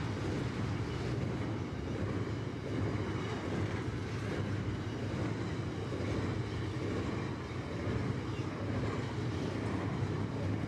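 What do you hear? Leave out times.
Freight train of container flat wagons rolling steadily across a bridge overhead, with loud continuous wheel and rail noise from the passing wagons.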